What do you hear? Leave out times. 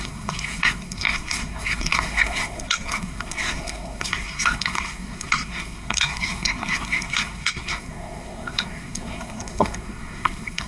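Irregular sharp clicks and light scraping of kitchen utensils and dishes during food preparation.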